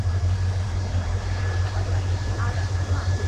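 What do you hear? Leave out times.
Street ambience.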